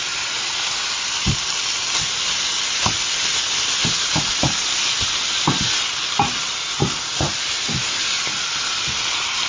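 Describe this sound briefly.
Minced meat frying in a spiced sauce in a frying pan, sizzling steadily, while a wooden spatula stirs it with frequent irregular knocks and scrapes against the pan.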